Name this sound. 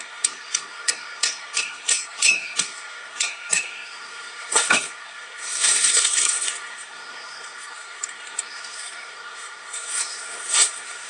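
metal clinking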